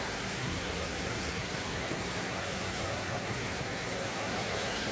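Steady rushing of water falling down a tall indoor waterfall wall, with faint crowd chatter.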